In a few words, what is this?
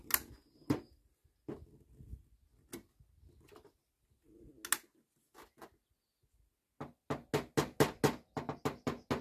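mallet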